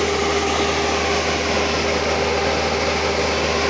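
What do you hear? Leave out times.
Bobcat T40180 telehandler's diesel engine running at raised speed with a steady whine while the hydraulics work the telescopic boom to lift a pallet of blocks.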